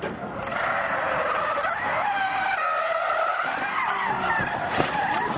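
Car tyres squealing in a long, wavering screech as a sedan drifts sideways, starting about a second in.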